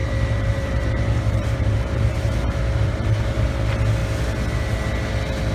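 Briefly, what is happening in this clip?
Boat engine running steadily: a low drone with a steady whine over it and a wash of water and wind noise.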